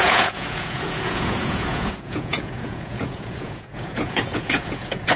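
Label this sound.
frying pan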